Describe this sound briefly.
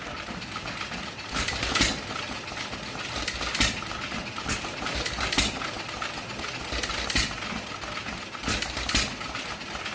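A 2 hp Novo and a 1½ hp John Deere hit-and-miss engine running together.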